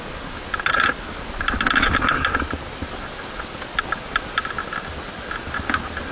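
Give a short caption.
Climbing hardware clinking and rattling.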